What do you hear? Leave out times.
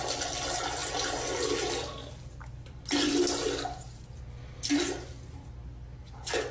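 Rushing water like a toilet flushing.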